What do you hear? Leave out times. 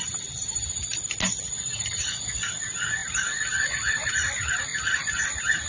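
Steady high-pitched chorus of insects such as crickets.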